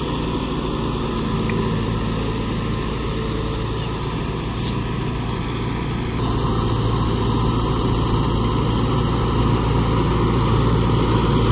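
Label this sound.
tractor engine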